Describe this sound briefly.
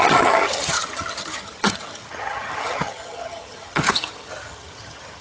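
Stunt scooter wheels rolling on concrete.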